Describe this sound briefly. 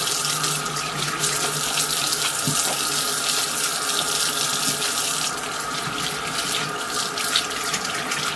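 Bathroom sink tap running, water splashing over hands into the basin.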